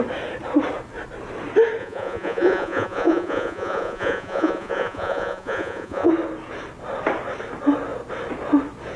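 Breathy, voice-like sounds: short gasps or whimpers repeating roughly once a second over a steady hiss.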